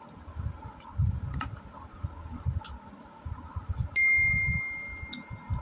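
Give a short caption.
Eating by hand from stainless steel dishes.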